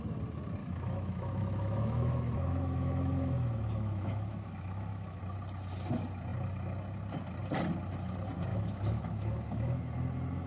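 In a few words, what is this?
backhoe loader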